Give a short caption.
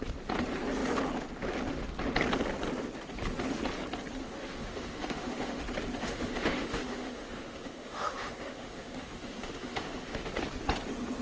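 Bicycle on the move: steady tyre and road noise with scattered rattles and knocks.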